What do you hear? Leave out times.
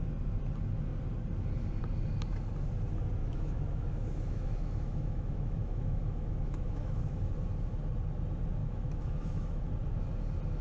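Steady low rumble of an SUV's engine running, heard from inside the cabin.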